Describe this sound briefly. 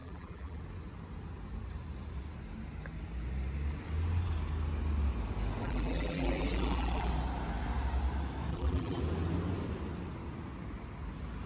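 Road traffic on a busy city street.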